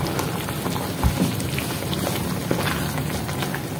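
Thick mushroom curry faintly bubbling and crackling in a kadhai just taken off the gas flame, with soft sounds of a ladle stirring through it and a soft low knock a little over a second in.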